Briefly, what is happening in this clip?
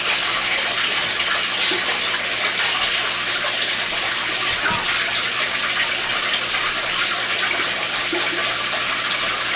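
Water pouring steadily from a hose into an aquarium and splashing at the surface as the tank is refilled during a water change.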